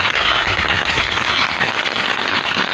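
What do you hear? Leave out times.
Steady rain falling: an even patter made of many small drop ticks.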